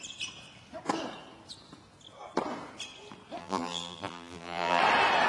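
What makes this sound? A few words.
tennis rally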